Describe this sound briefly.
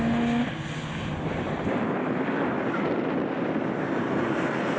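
Engines of a pack of road-going saloon race cars, repeatedly revving up in pitch as they accelerate down the straight and dropping back as they lift off for the turns.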